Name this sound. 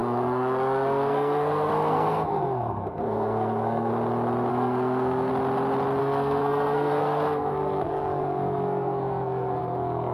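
car engine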